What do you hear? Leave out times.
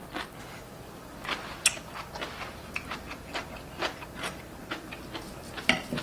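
Close-up chewing and mouth sounds of people eating, with knives and forks clicking and scraping on plates as a thick steak is cut.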